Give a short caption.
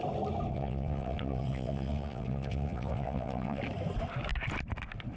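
Underwater sound of scuba breathing.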